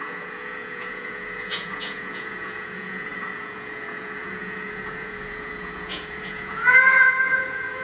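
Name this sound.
model locomotive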